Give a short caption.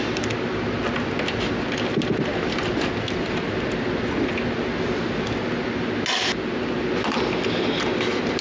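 Hand tools at work on wheel-well liner fasteners.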